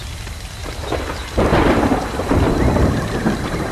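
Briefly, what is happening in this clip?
Thunder rolling over a steady crackling hiss.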